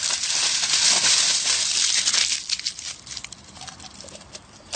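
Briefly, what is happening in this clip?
Aluminum foil crinkling as it is crumpled by hand and pushed into a small plastic pill bottle.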